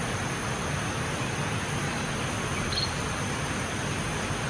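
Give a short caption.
Wild birds chirping and singing.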